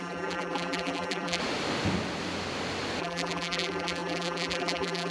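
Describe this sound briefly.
Steady rushing noise of Fukuroda Falls, a large waterfall.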